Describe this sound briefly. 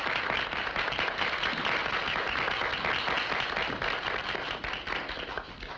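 Audience applauding steadily.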